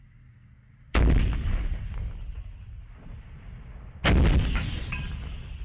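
2S1 122 mm self-propelled howitzers firing two shots about three seconds apart. Each is a sharp blast followed by a long rolling tail that fades away.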